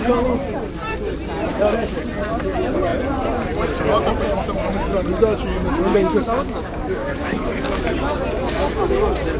Benkovac, Benkovački sajam, Kroatien - Walk over the fair
Benkovacki sajam is an open air trade fair close to Benkovac. It takes place on the 10th of every month and is said to be the biggest in Dalmatia with thousends of visitors. You can buy vegetables and fruits, car tires, furniture, tools, pottery, homemade products, clothes, chicken, pigs, dogs, cattle ... A great possibility for the people to share news and meet each other.
Croatia